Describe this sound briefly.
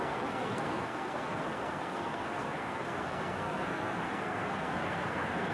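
Diesel locomotive of an approaching CSX freight train.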